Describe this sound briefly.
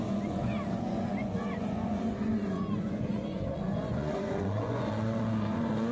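Engines of a pack of small hatchback stock cars racing on a dirt track, several at once, their pitch rising and falling as they rev up and lift off.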